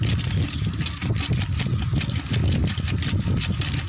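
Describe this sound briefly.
Wooden churning stick twirled between the palms and pounded inside a clay pot: a rapid, loud, continuous run of knocks and scrapes against the pot as the aloe vera mixture is churned.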